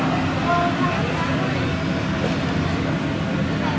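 Indoor aquarium hall ambience: a steady low rumble with indistinct voices of visitors chattering in the background.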